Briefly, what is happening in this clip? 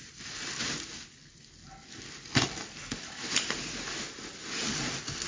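Scissors snipping through a plastic-wrapped parcel and the plastic crinkling and crackling as it is handled and pulled open.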